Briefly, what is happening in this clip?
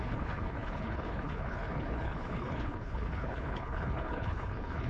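Wind buffeting a bike-mounted camera's microphone at about 30 mph, over road and tyre noise from a racing bicycle, with a steady whirring hum through it.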